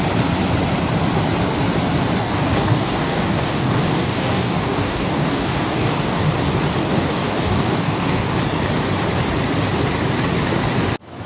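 Steady rush of a small waterfall and the shallow, rocky stream below it. Near the end the sound drops abruptly to a quieter rush.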